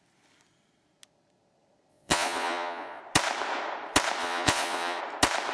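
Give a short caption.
Ruger 22/45 Mark III .22 LR semi-automatic pistol firing strings of shots.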